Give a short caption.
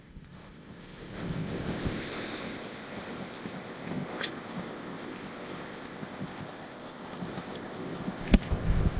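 Sea waves washing over a rocky shore.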